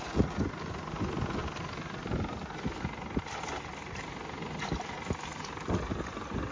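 Yamaha 115 outboard motor idling low, under irregular wind buffeting on the microphone.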